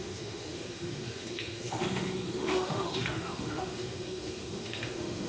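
Cooking oil poured from a plastic jar into a clay handi (earthen cooking pot), running into warm oil that is bubbling in the pot, with a few light clicks.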